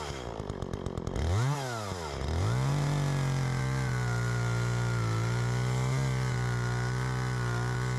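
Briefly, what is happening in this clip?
Chainsaw revving up and dropping back several times.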